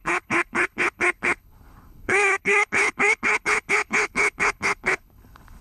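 Duck call blown in a string of loud, even quacks, about four a second, to draw in ducks. A run of about eight quacks, a short pause, then a longer opening note about two seconds in followed by a dozen more quacks.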